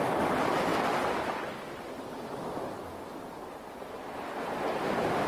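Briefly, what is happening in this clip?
Light waves washing onto a pebble beach.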